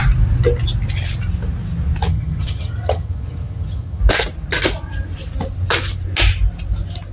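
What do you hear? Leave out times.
A dozen or so faint, sharp clicks and taps at irregular intervals.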